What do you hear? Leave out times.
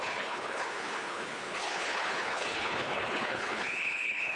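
Hockey skates scraping and carving on the rink ice with players' sticks and general rink noise.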